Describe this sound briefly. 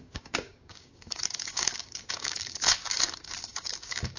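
Foil trading-card pack wrappers crinkling and tearing as 2013 Elite football packs are opened, with cards being handled and flicked.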